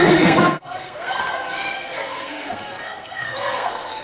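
Arena crowd noise after a made three-pointer, cut off abruptly just under a second in. It gives way to a quiet basketball court: faint sneaker squeaks on hardwood and a ball being dribbled.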